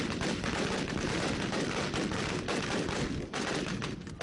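Rapid automatic gunfire, shots following one another so closely that they run together into a continuous rattle, stopping abruptly shortly before the end.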